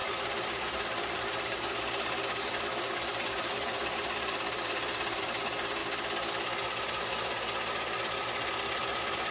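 Home-movie film projector running steadily, its mechanism giving a fast, even mechanical whirr.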